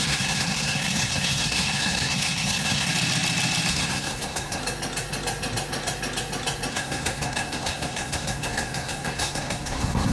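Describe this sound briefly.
Scale-model showman's traction engine running and driving a generator, its exhaust hissing with a fast regular beat.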